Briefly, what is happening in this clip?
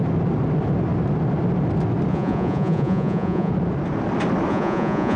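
Steady cabin noise of an Airbus A340-300 airliner in flight: a loud, even rush of engines and airflow with a low hum underneath.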